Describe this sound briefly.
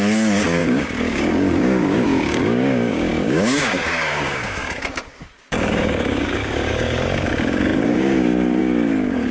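Enduro dirt bike engines revving up and down over and over as the bikes pick their way over rough ground.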